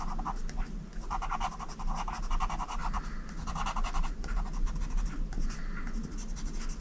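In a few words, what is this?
coloured pencil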